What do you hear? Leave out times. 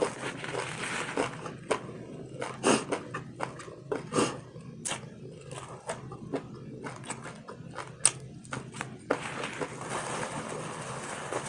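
Close-up chewing of a hard-fried corn taco shell.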